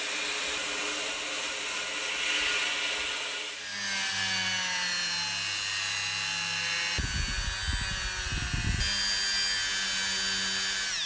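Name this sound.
sandblaster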